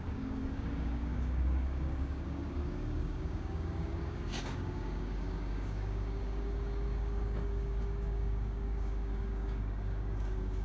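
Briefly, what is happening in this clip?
Bus driving, heard from inside the driver's cab.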